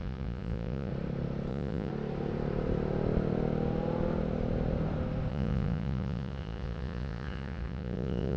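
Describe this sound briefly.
Automatic scooter running through a cheap aftermarket racing silencer while riding, with wind rumbling on the microphone.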